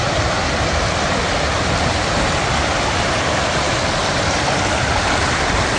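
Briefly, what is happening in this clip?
Shallow rocky stream running over stones, a steady rushing.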